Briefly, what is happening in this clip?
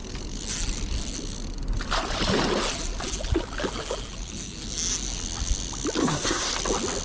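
Spinning reel being cranked as a hooked trout is reeled in, with water sloshing and splashing from the fish at the surface.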